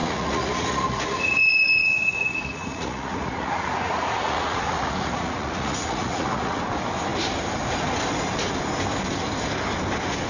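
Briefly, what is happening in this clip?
Double-stack intermodal container train rolling past at close range: a steady rumble and rattle of steel wheels on rail and well cars.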